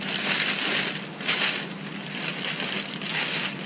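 Clear plastic bag crinkling and rustling as it is pulled and handled, in several uneven bursts.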